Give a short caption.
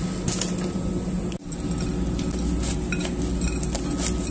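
A knife cutting through a baked bagel's seed-topped crust over a ceramic plate.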